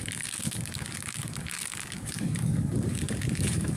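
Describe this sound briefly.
Crackling and rustling noise on the microphone.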